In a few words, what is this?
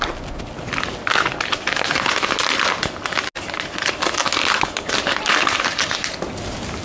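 food packet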